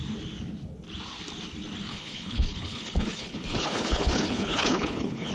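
Arrma Senton RC truck driving across snow: a steady electric-motor whine and tire noise, with a few dull thumps around the middle and a louder rush of noise near the end.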